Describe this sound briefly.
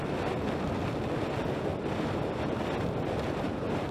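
Wind buffeting the microphone of a camera on a moving scooter at speed, a steady loud rush with road and engine noise underneath.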